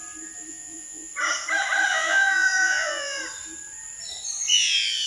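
A rooster crowing once: a call of about two seconds that drops in pitch at the end. A shorter, higher falling bird call follows, over a steady high-pitched background hum.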